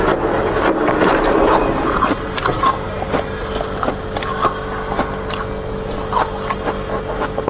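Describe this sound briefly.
Soft freezer frost being scraped off the shelves of a frosted-up freezer compartment with a spatula and spoon.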